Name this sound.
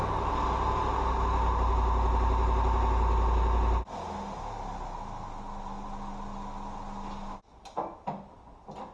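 car engine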